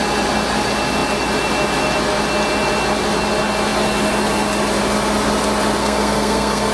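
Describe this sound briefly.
Steady machine drone with a constant low hum: the bulk feed truck's engine and the trailer's hydraulically driven auger system running.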